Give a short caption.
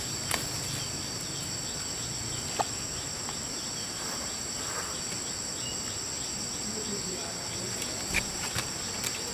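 Steady, high-pitched chorus of insects, with a few faint scattered clicks and knocks.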